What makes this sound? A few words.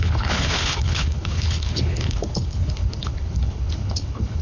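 forest litter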